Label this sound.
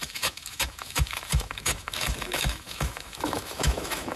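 digging tool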